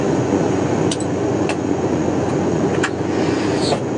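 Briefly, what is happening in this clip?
Steady cabin noise of an airliner in flight, the engines and rushing air heard from inside the cabin as an even drone with a low hum. A few faint clicks and ticks sound here and there.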